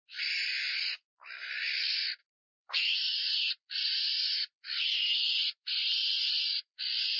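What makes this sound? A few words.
animal call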